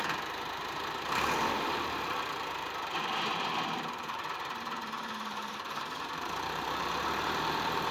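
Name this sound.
tractor engine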